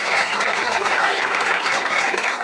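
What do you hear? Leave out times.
Audience clapping: a steady, even sound of many hands applauding after a line in a speech.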